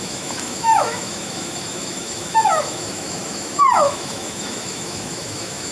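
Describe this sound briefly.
Baby macaque giving short, thin cries that each fall quickly in pitch, about seven of them spread through the stretch.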